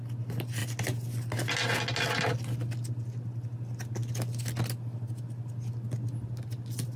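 A hand of UNO playing cards being handled and gathered from a fan into a stack: the card edges click and slide against each other, with a louder, denser rustle of cards sliding together about two seconds in.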